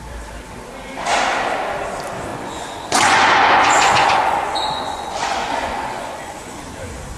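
Racquetball being hit during a rally: a softer hit about a second in, then a sharp, loud crack about three seconds in that rings on in the court's echo for a couple of seconds. Brief high squeaks of sneakers on the hardwood floor follow it.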